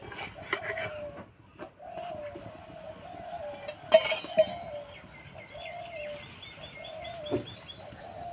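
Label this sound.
spatula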